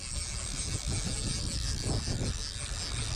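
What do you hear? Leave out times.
Strong wind buffeting the microphone with a steady low rumble, over splashing river water.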